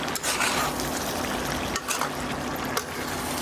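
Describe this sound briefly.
Chicken frying with ground masala in a metal kadhai, sizzling as a flat spatula stirs and scrapes through it.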